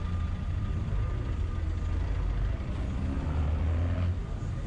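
Cummins diesel engine of a city bus running close by in street traffic, a steady low rumble that swells for a moment near the end.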